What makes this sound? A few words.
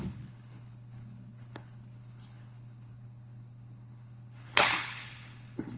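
baseball bat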